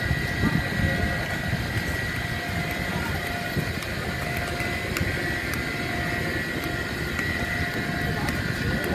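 Steady hum of a standing Amtrak passenger train, with a constant whine and a low rumble. Scattered small clicks of footsteps and rolling luggage on the concrete platform.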